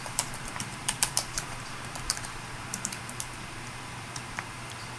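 Typing on a computer keyboard: a quick, irregular run of keystrokes that thins out and stops near the end.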